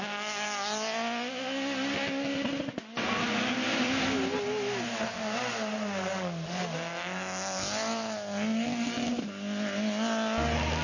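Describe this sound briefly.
Rally cars driven hard: engines revving up and falling back again and again as they brake, change gear and accelerate, over a hiss of tyre noise.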